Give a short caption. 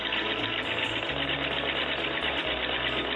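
National Two Spool treadle sewing machine stitching steadily at speed, its needle and mechanism clattering in a rapid, even run of ticks, during free-motion quilting with the feed dogs set to zero.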